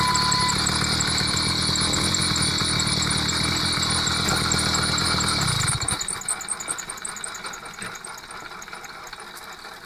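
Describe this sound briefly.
The 80cc two-stroke kit engine of a motorized bicycle runs steadily under way.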